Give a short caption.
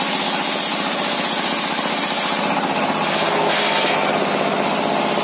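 Single-cylinder dompeng diesel engine running steadily and loudly, driving a homemade bench circular saw that rips a large timber beam.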